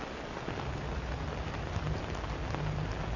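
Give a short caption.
Steady rain falling on pavement and surfaces, a dense even hiss of drops.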